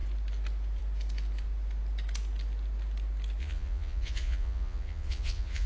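Computer keyboard keystrokes: irregular clicks of someone typing, over a steady low hum.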